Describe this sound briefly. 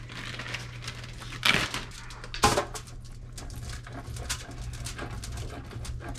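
Counter-top food prep.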